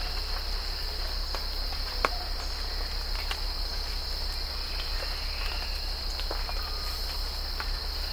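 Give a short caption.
Tropical rainforest morning ambience: a steady high insect drone over a low steady rumble, with scattered bird calls and occasional sharp drips of rain falling on leaves.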